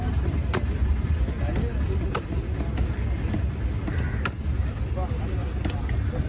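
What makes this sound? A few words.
knife chopping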